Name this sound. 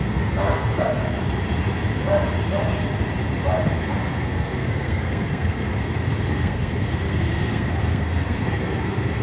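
freight train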